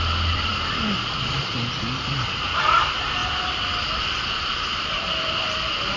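A steady chorus of insects droning on several unbroken high-pitched notes, with a brief louder chirp about three seconds in.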